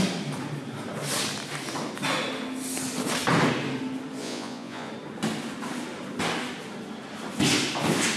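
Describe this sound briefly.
Boxing-gloved punches and kicks landing during light sparring.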